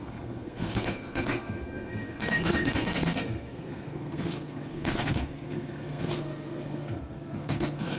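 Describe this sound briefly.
Computer mouse button clicks.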